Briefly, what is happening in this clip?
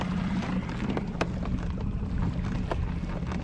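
Small outboard motor running steadily at low speed, a low even hum, with wind noise on the microphone.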